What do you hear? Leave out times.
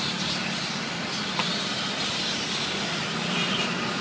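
Steady low hum of road traffic or an engine.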